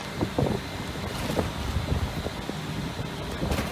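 Wind buffeting the microphone on a ship's open deck at sea: an uneven, gusting low rumble.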